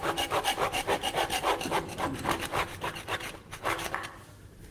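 A hand blade scraping and shaving excess plaster off an inside wall corner, in fast, even back-and-forth strokes that thin out and stop about four seconds in.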